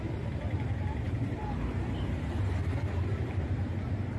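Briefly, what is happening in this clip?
Street traffic: a steady low engine rumble with a motorcycle passing, and people's voices in the background.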